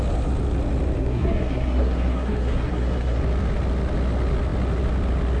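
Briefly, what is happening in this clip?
Helicopter in flight heard from inside its open-door cabin: a steady, deep rotor and engine drone under a rush of wind noise.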